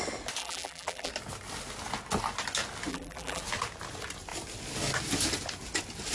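Hands rummaging through discarded produce, black plastic bags and cardboard boxes in a dumpster: irregular rustling and crinkling with scattered knocks and clicks.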